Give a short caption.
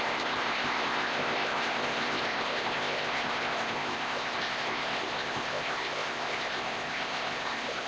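Small forest spring trickling and splashing down mossy rocks: a faint, steady rush of running water.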